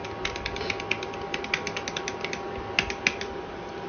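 Foil spice packet crinkling in irregular sharp clicks, several a second, as powder is shaken out of it into a pot, the two loudest clicks about three seconds in. A steady hum runs underneath.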